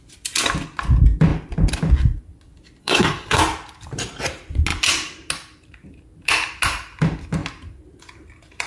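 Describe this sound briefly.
Hard plastic of a toy RC remote and its batteries being handled: scattered clicks, taps and knocks with short quiet gaps, as batteries go in and the battery cover is fitted.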